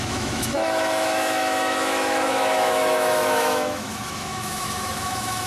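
A CSX diesel locomotive's air horn sounds one long blast of about three seconds, starting almost a second in, its chord dropping slightly in pitch as the locomotive passes. Under it and after it stops comes the steady rumble and clatter of the passing freight train.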